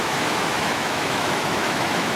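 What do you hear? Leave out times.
Whitewater rapids of a mountain river rushing over rocks and logs: a steady, unbroken rush of water.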